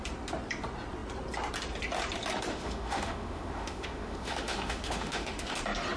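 Crinkling and scattered clicks from a clear plastic bag of chocolate balls being handled and cut open, with cardboard packaging handled alongside.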